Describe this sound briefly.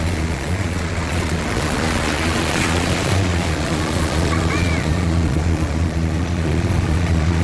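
Surf washing onto the beach with wind buffeting the microphone, under the steady low drone of a fishing boat's engines as it runs in through the waves.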